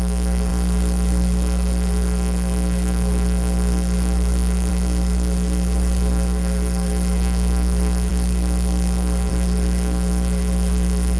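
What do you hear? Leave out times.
Steady electrical mains hum with a buzz of its overtones, unchanging throughout, with no other sound.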